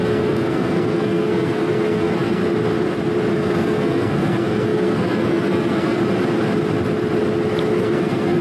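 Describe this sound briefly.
Airbus A220's Pratt & Whitney geared turbofan engines at idle thrust while the jet taxis, heard inside the cabin as a steady rumble with two steady tones.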